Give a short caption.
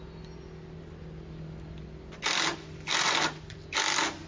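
Impact wrench on the bolts of a tractor's rotary tiller blades, driven in about fifteen short bursts of rattling hammering, the later ones briefer.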